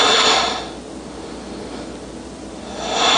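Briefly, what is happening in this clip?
A woman breathing slowly and audibly.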